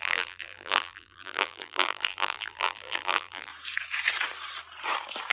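Close-miked crunching and chewing of Haoqi crunchy foam-button ice thickly coated in matcha powder: a rapid, irregular run of sharp crunches as the ice breaks between the teeth.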